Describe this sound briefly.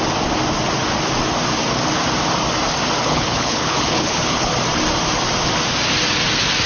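Small waterfall pouring into a rock pool.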